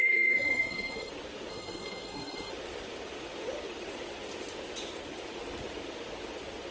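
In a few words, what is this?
phone notification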